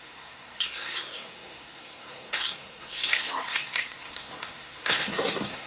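Small plastic toys clattering and rustling as hands rummage through a pile of them, in several short bursts, the loudest near the end.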